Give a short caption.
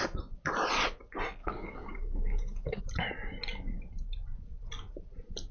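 A person slurping instant cup noodles.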